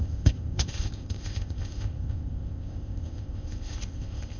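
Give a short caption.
Truck engine idling steadily, heard inside the cab as a low hum with a fast even pulse.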